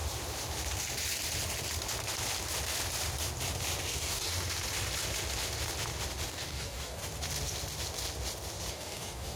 Counrtyside - sunny 2019-12-07 14-56-21
Dog passing by, country side field recording, sunny day
field, dog, sunny, recording, ambient